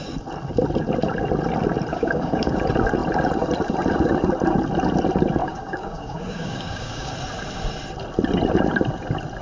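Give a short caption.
Scuba diver breathing through a regulator underwater.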